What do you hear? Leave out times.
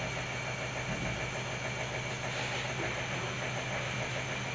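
Von VALW-09FXX 9 kg front-loading washing machine running a spin cycle.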